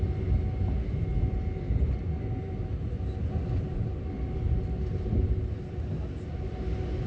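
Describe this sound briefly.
Lille metro VAL rubber-tyred automated train running, heard from inside the car: a steady rumble of the tyres on the concrete track with a steady humming tone over it.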